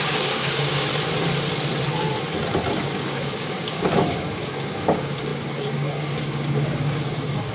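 A fresh batch of raw potato fingers deep-frying in hot oil, sizzling steadily, with a spatula knocking lightly against the pan twice, about four and five seconds in.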